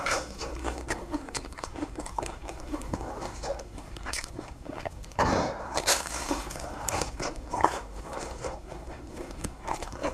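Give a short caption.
A person biting into and chewing a crisp-crusted fried patty: dense crunching, crackling and chewing.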